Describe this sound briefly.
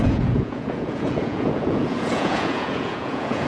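CSX double-stack intermodal freight train's container-laden well cars rolling past close by: a steady loud rumble and rattle, with wheels clicking over rail joints.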